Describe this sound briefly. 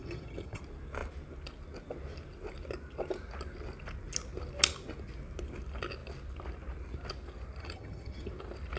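Close-miked chewing of rice and curry eaten by hand, with many small wet mouth clicks and smacks and fingers working the rice on the plate.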